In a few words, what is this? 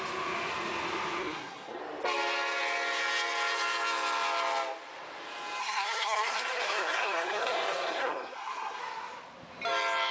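train horn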